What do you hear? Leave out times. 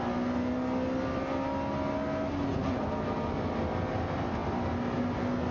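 Honda Accord Euro R (CL7)'s K20A four-cylinder engine, heard from inside the cabin, driven hard on a circuit lap. The note climbs steadily through each gear and drops sharply at the shifts. Under braking it dips and jumps back up with heel-and-toe throttle blips on the downshifts.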